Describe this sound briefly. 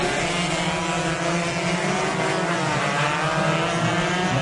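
A pack of 116 cc two-stroke race motorcycles passing at full throttle. Many engines scream at once, their pitches rising and falling as they shift and go by.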